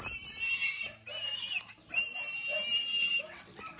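A feeder pig squealing while carried upside down by its hind legs: two long, high, steady squeals of over a second each, with a short break between them.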